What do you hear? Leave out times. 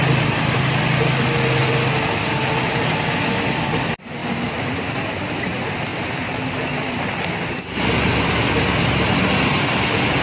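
Traffic through a flooded street: motorbike engines running over a steady wash of water noise from wheels moving through the flood.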